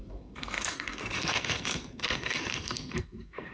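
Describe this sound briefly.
Close-miked handling sounds of household items being fitted: scattered light clicks and rustling.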